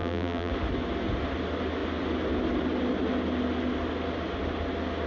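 Steady background hiss and low hum with a faint constant whine, unchanging throughout, with a few faint low rumbles about a second in and near the middle.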